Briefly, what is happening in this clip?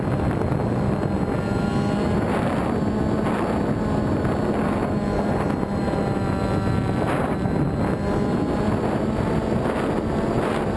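Electric motor and propeller of a foam flying wing in flight, heard from on board: a whine whose pitch rises and falls with throttle, over a steady rush of wind on the microphone.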